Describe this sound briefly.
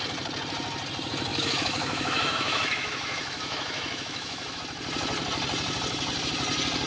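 The engine of a homemade circular saw bench running steadily, with the spinning blade ripping lengthwise through timber to cut rafters.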